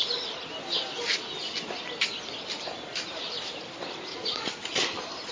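Birds chirping on and off, with several sharp clicks scattered through, the loudest a little after four and a half seconds in.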